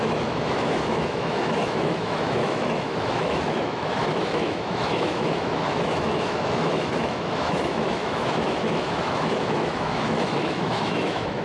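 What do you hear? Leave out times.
Container freight train running through a station without stopping.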